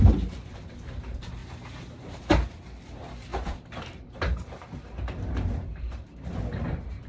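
Unpacking a cardboard box: a few knocks and thumps, the sharpest about a third of the way in, with plastic wrapping rustling between them.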